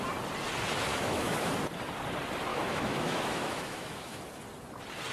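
Sea waves washing with wind buffeting the microphone, rising and falling in swells, with a sudden drop about two seconds in.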